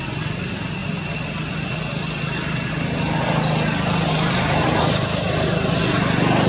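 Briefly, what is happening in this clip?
Passing motor vehicles.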